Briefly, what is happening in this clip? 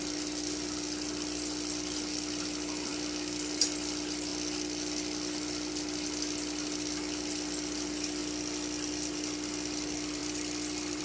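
Aquarium equipment running: a steady motor hum with continuous bubbling and trickling water from the air stone and filters.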